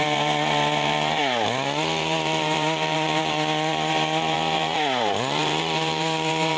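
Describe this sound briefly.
Stihl MS 382 two-stroke chainsaw ripping a log lengthwise at full throttle.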